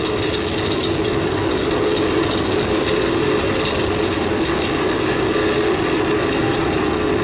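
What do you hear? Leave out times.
Steady roar of air rushing past a Space Shuttle solid rocket booster as it falls back through the atmosphere.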